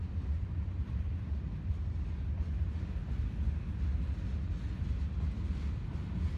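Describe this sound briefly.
Norfolk Southern freight train's cars rolling past, a steady rumble of wheels on the rails.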